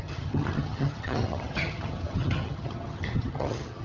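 A class of children's feet thumping and shuffling on the ground as they carry out an about-turn drill command: a handful of uneven thumps, the loudest a little past the middle.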